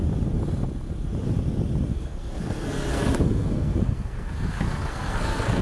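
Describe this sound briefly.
Small cargo truck engines running close by in road traffic, with a rush of noise swelling several times as the loaded trucks pass.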